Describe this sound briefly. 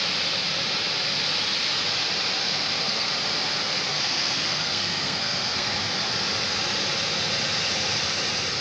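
Vapour absorption chiller plant machinery running: a loud, steady rushing hum with no breaks.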